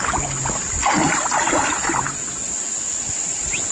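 Light splashing of a child's feet wading through shallow river water, mostly in the first second and a half, over a steady high insect drone. A single sharp knock right at the end.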